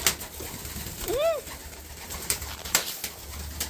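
Domestic pigeons in a loft: one short cooing call that rises and falls in pitch about one and a half seconds in, with a few light knocks and clicks around it over a low steady rumble.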